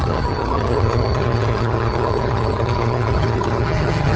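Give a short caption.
DT-75 crawler tractor's diesel engine being started in the frost.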